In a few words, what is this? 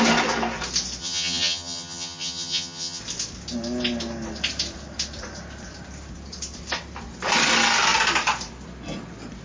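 water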